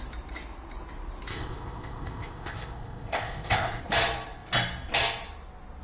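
Five sharp metallic knocks about half a second apart, each ringing briefly, after a few faint ticks: tools and steel parts knocking during work on a car's gearbox and driveshaft.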